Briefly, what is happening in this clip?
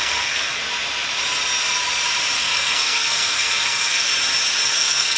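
Angle grinder grinding steel plate: a steady, loud grinding hiss with a constant motor whine underneath.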